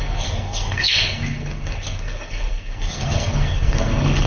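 Lovebirds chirping in an aviary colony, with one sharp, falling chirp about a second in and fainter chirps scattered through. A low steady hum runs underneath.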